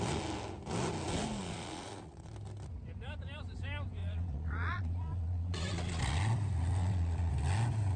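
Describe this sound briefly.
Drag-race V8 engine running on a car trailer.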